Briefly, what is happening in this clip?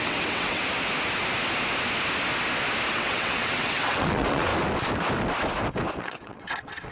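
Steady rush of air over a high-power rocket's onboard camera as it coasts upward after motor burnout.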